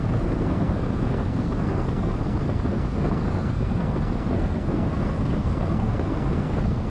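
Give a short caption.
Steady rush of wind over a camera mounted on a hang glider's wing in flight: a continuous low noise with no breaks.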